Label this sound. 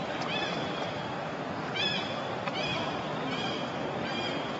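animal call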